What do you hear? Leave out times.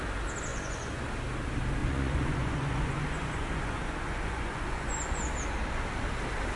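Street ambience: a steady low hum of distant road traffic.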